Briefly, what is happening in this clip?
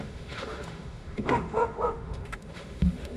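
Shallow water splashing and sloshing as a person wades and pushes a long-handled shrimp push net through it.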